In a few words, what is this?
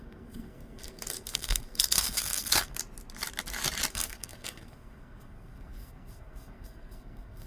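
card pack wrapper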